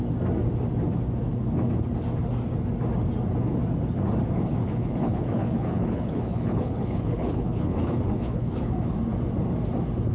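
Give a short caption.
Seoul Subway Line 1 electric express train running at speed, heard from on board: a steady rumble of wheels on rail with repeated clicks over the rail joints.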